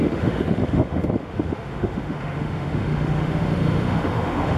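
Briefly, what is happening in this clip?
Wind rumbling and buffeting on the microphone.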